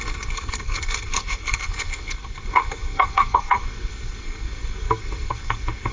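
Dry cat food pattering out of a foil pouch onto a slab in a quick run of light clicks. Then a plastic tray knocked against the slab as food is tipped out of it: five sharp knocks a little under halfway through, and a few lighter taps later.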